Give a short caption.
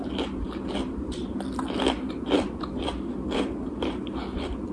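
A person biting into crunchy fried food close to the microphone.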